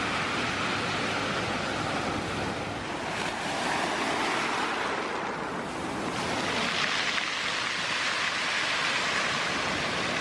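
Ocean surf breaking and washing up the shore: a steady rush of water that eases briefly midway, then builds again.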